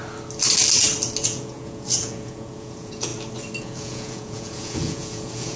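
Crunching as a crisp fried tortilla is bitten and chewed: a loud crunch about a second in, then a shorter one and a faint click.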